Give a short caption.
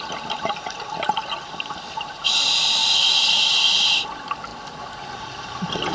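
Scuba diver breathing through a regulator underwater. Spells of bubbling from exhaled air alternate with shorter hissing inhales through the regulator, in a slow repeating cycle of several breaths.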